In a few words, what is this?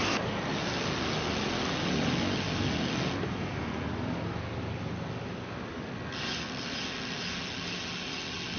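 traffic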